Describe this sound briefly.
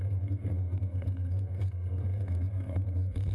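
Low rumble of wind buffeting a seat-post-mounted GoPro Hero 2 on a moving bicycle, mixed with road noise, with many small knocks from bumps in the road.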